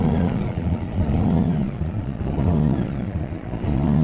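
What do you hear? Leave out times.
Supercharged, fuel-injected V8 of a 1957 Chevy pro street car idling with a slightly uneven lope.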